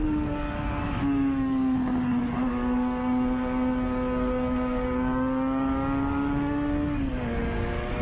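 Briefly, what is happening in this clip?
Yamaha YZF-R6's inline-four engine running hard at high revs while riding. Its pitch climbs and dips with the throttle.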